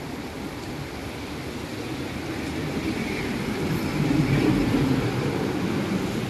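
Heavy rain falling steadily while a large diesel passenger bus drives past on the wet road. Its engine and tyre noise swell to their loudest about three and a half to four and a half seconds in.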